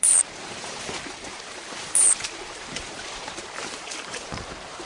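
Shallow taiga stream running over a riffle, a steady rush of water with small ticks. It is broken twice, about a quarter second and two seconds in, by a short, loud, high-pitched swish.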